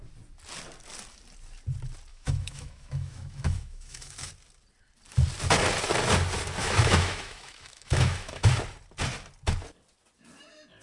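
Ice cubes poured from a bag into an empty black plastic tote, clattering and rattling against the plastic for about two seconds, with separate knocks and rustling of the plastic bag before and after.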